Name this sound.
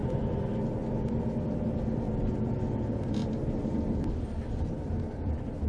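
bus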